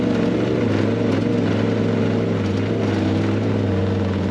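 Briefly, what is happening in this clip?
Side-by-side UTV engine running at a steady speed, its pitch wavering briefly a couple of times.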